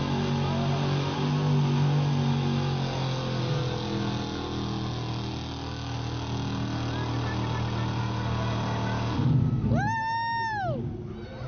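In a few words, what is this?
pickup truck engine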